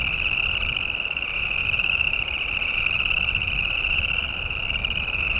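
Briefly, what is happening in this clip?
A chorus of frogs trilling continuously in a marsh.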